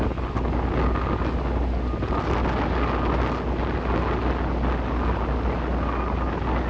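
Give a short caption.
Wind buffeting the microphone over the steady low rumble of a boat's engine.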